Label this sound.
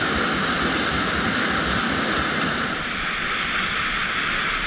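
river weir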